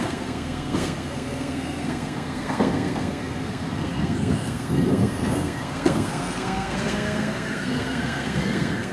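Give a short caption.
Volvo FL250 side-loader garbage truck's diesel engine running while its automated arm lifts, tips and sets down a wheelie bin, with several knocks and bangs.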